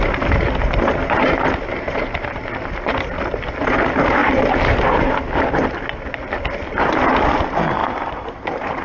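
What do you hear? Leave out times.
Mountain bike descending a rough dirt trail: tyres rolling and crunching over ground and stones.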